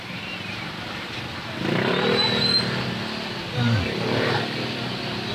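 Motorcycle engines in slow, crowded street traffic: one revs up briefly about two seconds in, and another winds down in pitch about four seconds in, over a low background of traffic noise.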